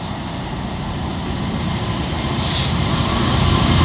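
Class 66 diesel locomotive 66560, with its EMD two-stroke V12 engine, approaching with a container freight train; the engine and rail noise grow steadily louder as it nears. There is a short hiss about two and a half seconds in.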